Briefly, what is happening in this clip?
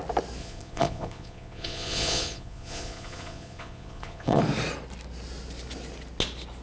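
Small clicks and knocks of paint bottles and little cups being picked up and set down on a work table.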